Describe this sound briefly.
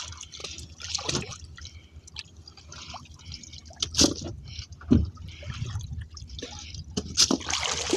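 Seawater dripping and splashing as the gill net and catch are handled aboard a small fishing boat, with a few sharp knocks scattered through.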